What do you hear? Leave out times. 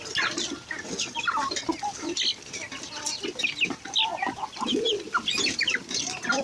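A flock of improved village chickens clucking, with many short, overlapping calls coming irregularly.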